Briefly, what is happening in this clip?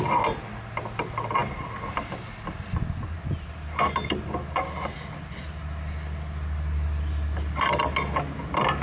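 Metal clicks and knocks of a steel cane bolt being slid and turned in its gate bracket, coming in three short clusters.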